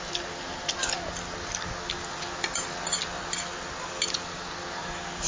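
Close-miked eating sounds: scattered sharp clicks from chewing and a metal fork against a glass baking dish as noodles are twirled, then a loud slurp of instant noodles near the end.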